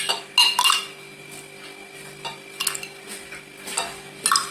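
Steel ladle clinking and scraping in a stainless steel pot of nungu sarbath with ice, as it is scooped out into a glass: scattered clinks and taps, the loudest just under half a second in and again near the end.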